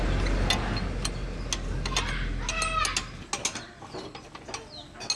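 Steel ring spanner working a rusted nut on an old cart's wheel axle: irregular metal clicks and creaks as the spanner turns and is reset. A low rumble underneath stops about three and a half seconds in.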